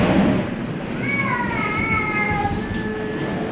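A single drawn-out, high-pitched cry, gently falling in pitch and lasting about a second and a half, over the steady hiss of an old recording.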